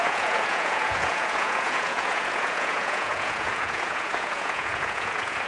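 Studio audience applauding steadily, slowly dying down.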